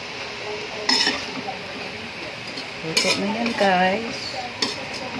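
A metal spoon scrapes and knocks against an aluminium wok as fried noodles are stirred and tossed, with a faint sizzle underneath. Four or five sharp scrapes are spread through it, and there is a short voice-like hum about two-thirds through.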